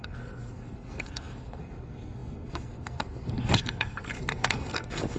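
Scattered light clicks and scrapes of a flat-blade screwdriver and gloved hands handling the loosened VVT solenoid on top of the engine, coming thicker about three and a half seconds in.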